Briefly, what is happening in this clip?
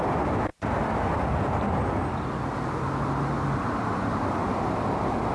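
Steady low outdoor background rumble.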